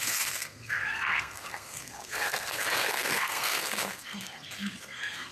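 Domestic geese honking faintly, a few short calls scattered through, over the crunch and rustle of footsteps in dry fallen leaves.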